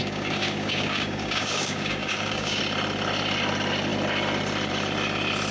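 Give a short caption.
Massey Ferguson GC1725 compact tractor's diesel engine running steadily while its backhoe digs. The bucket scrapes through soil and gravel in several short rasping bursts.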